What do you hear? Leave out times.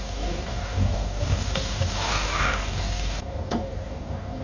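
Oil sizzling around a finely grated mixture frying in a nonstick pan, stirred with a wooden spatula that now and then knocks sharply against the pan.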